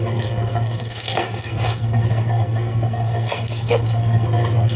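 Kitchen knife chopping spring onions on a wooden cutting board: a few irregular knocks of the blade on the board, the sharpest about one and a half seconds in, over a steady low hum.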